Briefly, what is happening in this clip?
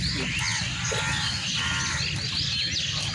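Several birds chirping and calling, with many short, overlapping calls throughout, over a low steady background hum.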